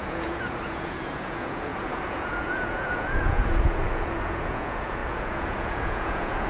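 Airbus A380 on final approach, the noise of its four Rolls-Royce Trent 900 engines slowly growing louder as it nears. Wind buffets the microphone with a low rumble about three seconds in.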